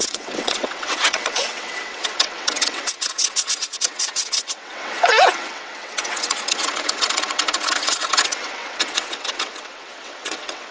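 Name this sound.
ratchet wrench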